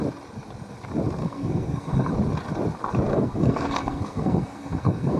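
Wind buffeting a mountain biker's camera microphone while the bike rattles and knocks over a rough trail, in uneven surges.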